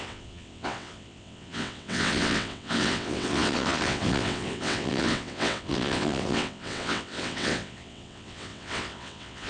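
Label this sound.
balance disc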